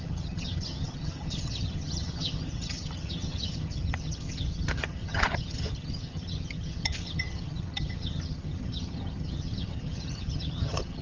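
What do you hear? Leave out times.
Metal chopsticks clinking and tapping against a bowl at scattered moments, with eating sounds, over a steady low background rumble.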